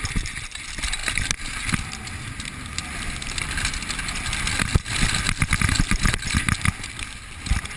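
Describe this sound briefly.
Mountain bike descending a dirt forest trail, heard through an action camera: continuous low rumble of wind buffeting the microphone and tyres on the ground, with frequent sharp rattles and knocks as the bike goes over bumps and roots.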